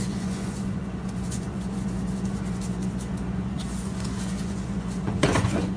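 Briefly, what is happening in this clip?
Paprika shaken from a spice shaker onto flour in a plastic zip-top bag: a series of short, soft hissing shakes.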